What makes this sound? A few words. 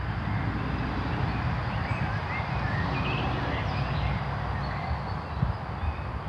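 birds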